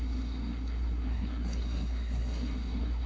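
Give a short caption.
Carving knife paring small cuts into a block of wood by hand, heard as scattered, irregular faint clicks and scrapes of the blade, over a steady low hum.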